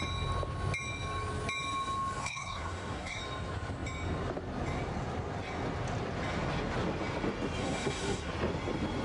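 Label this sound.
diesel locomotive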